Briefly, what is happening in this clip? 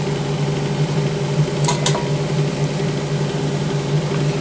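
A steady low mechanical hum, with a few light clicks.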